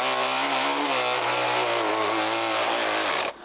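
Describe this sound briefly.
Sharp Twin Energy vacuum cleaner's motor running loudly. Its pitch wavers, sagging and recovering several times, and it cuts out briefly several times.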